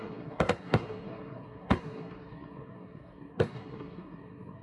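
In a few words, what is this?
fireworks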